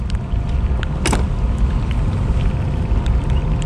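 Steady low rumble of wind on the microphone with scattered light clicks and knocks from handling on a kayak, one sharper knock about a second in.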